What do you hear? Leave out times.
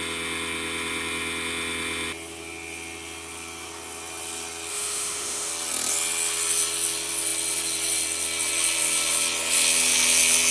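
Small 1 hp two-stroke outboard, built from a string-trimmer engine, running at a steady throttle, heard close up from on board. After a sudden cut it is heard from the bank, fainter and mixed with river and air noise, growing louder as the boat comes nearer.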